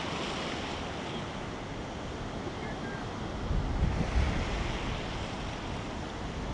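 Ocean surf washing and foaming around the shallows, a steady rushing noise, with wind on the microphone adding a low rumble about three and a half seconds in.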